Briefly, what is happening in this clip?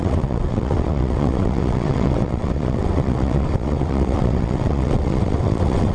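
Light single-engine propeller airplane landing on a grass field. Engine and wind rush on the low approach.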